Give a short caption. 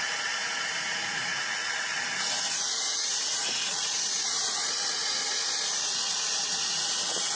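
Compressed shop air hissing through an AirLift venturi coolant refiller as it draws a vacuum on the engine's cooling system.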